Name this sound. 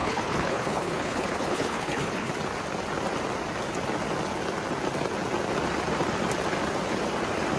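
rain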